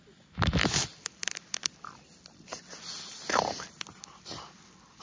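A French bulldog lying on a fleece blanket, snuffling and huffing at a finger, with the blanket rustling. The loudest sound is a short huff less than a second in, and a brief sound falling in pitch follows near the middle.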